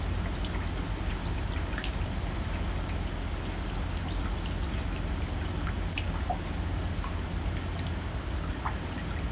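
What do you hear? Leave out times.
Winter rain falling: an even hiss of rain with scattered sharp drips landing close by, over a steady low rumble.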